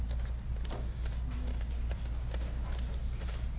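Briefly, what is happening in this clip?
Irregular small clicks and ticks as a vintage metal camera lens is handled and its aperture ring is turned down to its smallest opening, over a steady low hum.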